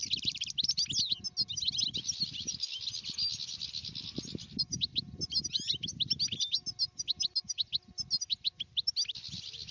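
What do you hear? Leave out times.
European goldfinch singing.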